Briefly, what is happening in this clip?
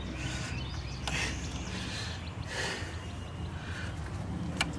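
A few sharp metal clicks of a bolt and the alternator bracket being handled and fitted, with short rustles between them, over a steady low background hum.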